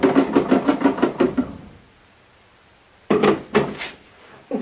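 Plastic blender jar being handled: a quick run of about ten light knocks in the first second and a half, then a few clunks about three seconds in as the jar is set back onto the blender's motor base.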